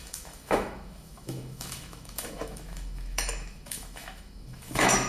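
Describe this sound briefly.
Paper sheets and craft items handled on a tabletop.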